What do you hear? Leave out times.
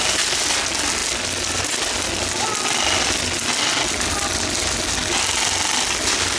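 Airsoft guns firing rapid automatic volleys, a dense stream of fast clicks with no break, with faint shouting underneath.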